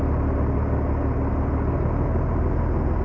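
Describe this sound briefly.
Diesel engine of a Komatsu D31P crawler bulldozer running steadily.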